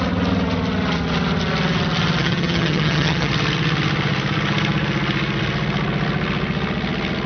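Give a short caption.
North American B-25 Mitchell flying past, its two Wright R-2600 twin-row radial engines and propellers making a steady, loud drone.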